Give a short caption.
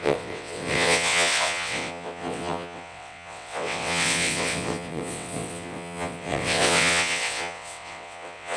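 PET bottle collection machine crushing plastic bottles as they are fed in one after another.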